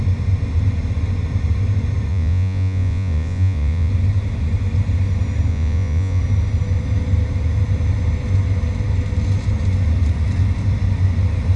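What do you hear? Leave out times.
Cabin noise inside a Boeing 737-800 landing.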